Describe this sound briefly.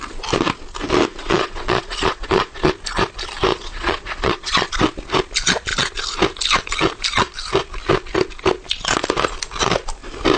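Freezer frost crunching and scraping.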